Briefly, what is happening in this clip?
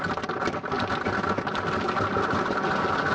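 Golf-ball-sized hail pelting down in a dense, continuous clatter of rapid hard impacts.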